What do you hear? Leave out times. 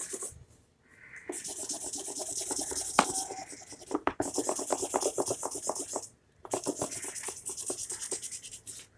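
Colouring on paper.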